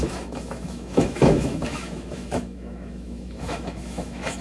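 Cardboard shoebox handled and set down on a table, with a thud about one and a half seconds in, then a few lighter knocks.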